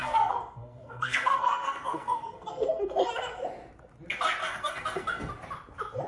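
A toddler laughing hard in several bouts, a short burst at first and then two long runs of giggling.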